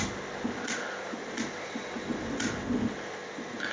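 About five faint, sharp clicks, spread irregularly about a second apart, from hands handling a fly-tying vise and tools.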